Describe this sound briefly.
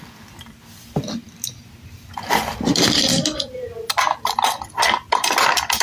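Small die-cast toy cars being picked up, set down and rolled on a wooden surface: an irregular run of sharp clicks and clatters.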